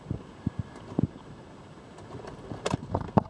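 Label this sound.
handling noise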